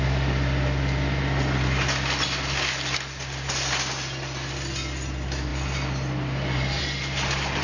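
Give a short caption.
Hydraulic excavator's diesel engine running steadily while its demolition shears break up the timber frame of a wooden building, with repeated cracks of wood and clatter of falling boards and debris.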